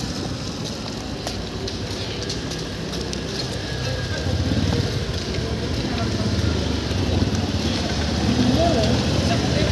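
Low, steady engine hum over outdoor street noise, growing gradually louder.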